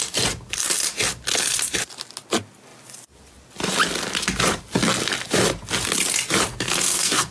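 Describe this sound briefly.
Slime being played with by hand. First come sparse sticky pops and clicks as fingers press into clear jelly slime.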